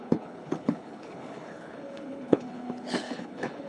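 Steady background hum of a large store, broken by a few sharp clicks and knocks from handling, with faint distant voices near the end.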